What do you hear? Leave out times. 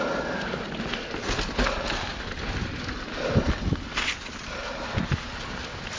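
Mountain bike rolling along a dirt cross-country trail, picked up by an action camera riding with it: continuous tyre and frame rattle with scattered sharp knocks as the bike hits bumps.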